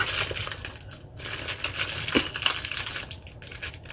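Thin clear plastic packaging crinkling as it is handled, in irregular crackles with a couple of short pauses.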